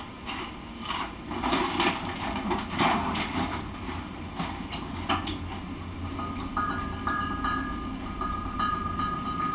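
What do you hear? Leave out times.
Handling of a 40 oz glass bottle of Hurricane malt liquor.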